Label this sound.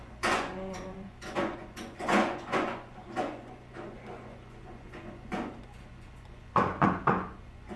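household objects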